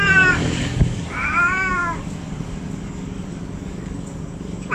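A cat meowing three times, each meow rising then falling in pitch; the last one starts near the end. A short sharp knock about a second in.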